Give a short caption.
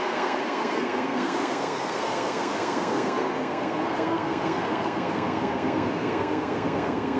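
Tokyo Metro 05 series subway train accelerating out of an underground station and running past along the platform.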